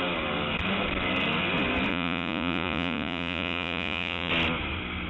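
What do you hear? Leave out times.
Motocross bike engines revving hard, the rider's own bike loudest through the helmet-mounted camera, its pitch climbing and dropping again and again as it shifts up.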